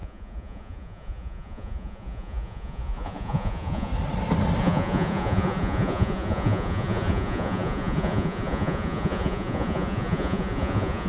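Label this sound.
train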